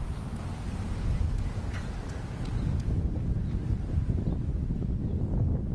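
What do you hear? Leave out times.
Wind buffeting the microphone of a camera carried on a moving bicycle. It begins as a steady hiss.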